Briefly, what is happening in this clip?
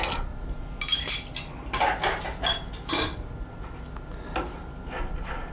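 Metal tools clinking and rattling as the 6 mm end mill is taken out of a CNC milling machine's spindle and handled.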